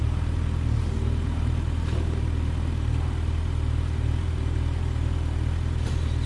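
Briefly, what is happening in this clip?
An engine idling steadily with an even low hum, with a few faint clicks over it.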